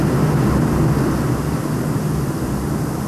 Soundscapes > Urban
Volgograd.Wind13.12.2025
Strong wind recorded inside the yard with Zoom H5Studio
ambience, field-recording, wind